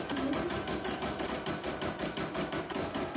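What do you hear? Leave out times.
CNY E960 computerised embroidery machine stitching a design, its needle running in a fast, even clatter.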